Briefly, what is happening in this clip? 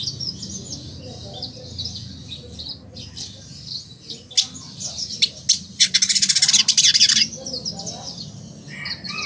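Male village indigobird singing.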